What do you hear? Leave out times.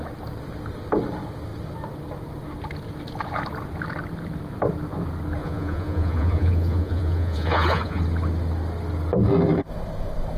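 Canoe paddle strokes in calm water: soft splashes and drips as the blade dips and pulls.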